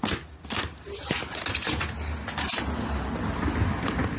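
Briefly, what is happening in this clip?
Cardboard shipping box being opened and handled by hand: tape and cardboard tearing and paper crinkling in irregular bursts.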